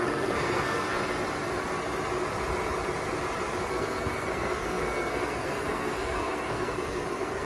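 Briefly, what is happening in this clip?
Heavytech 6N40 mini rice mill with de-stoner and vibrating grader, driven by a 3 hp motor, running while milling rice.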